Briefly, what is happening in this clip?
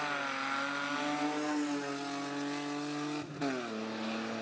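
BMW E30 and E36 race car engines revving hard, pitch climbing and dropping sharply again and again with gear changes and lifts off the throttle.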